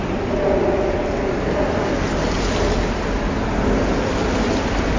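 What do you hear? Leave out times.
Cars passing on a wet road: the hiss of tyres on the rain-soaked surface swells and fades several times over a steady low rumble of traffic.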